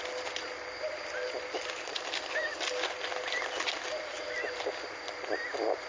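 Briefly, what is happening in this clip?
Night-time animal chorus.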